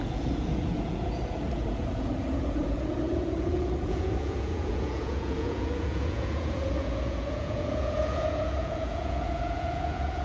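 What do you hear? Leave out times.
Athens Metro electric trains pulling away over a steady low rumble.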